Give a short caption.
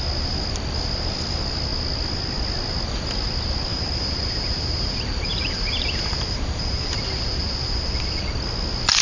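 Four .22 rimfire rifle shots.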